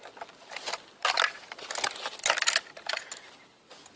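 Norinco M14 (M305) rifle being swung and handled by hand: short metallic clinks and rattles from its fittings, in a few separate bursts about a second apart.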